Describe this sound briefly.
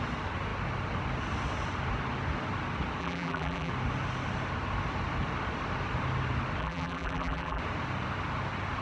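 Steady background hum and hiss, with a low wavering drone underneath.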